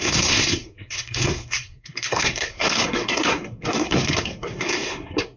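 Plastic pens and markers being scooped up and set down in a bundle on a table, clicking and clattering against each other in a quick run of small knocks.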